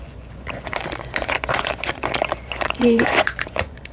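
Close-up crinkling and clicking right at the microphone, a rapid run of small crackles about a second in, broken by a short vocal sound near the end.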